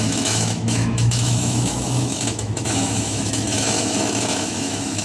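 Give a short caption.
Electric arc welding on a car's engine-bay steel: the arc crackles and sizzles steadily.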